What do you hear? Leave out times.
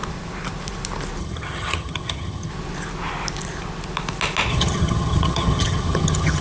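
Caracal gnawing and chewing on a person's fingers: faint, scattered wet clicks and small crunches from its teeth and mouth.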